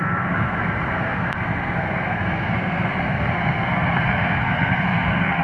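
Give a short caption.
John Deere S690 combine harvesting corn.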